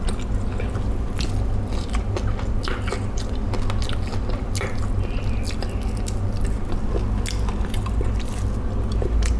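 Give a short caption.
A person chewing and biting food close to the microphone, with many small scattered clicks of mouth and fingers, while eating fried fish by hand. A steady low hum lies underneath.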